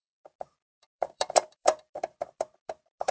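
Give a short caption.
Irregular clicks, taps and knocks of a screwdriver, screws and sheet-metal parts being handled while the frame of an RV air conditioner is screwed together.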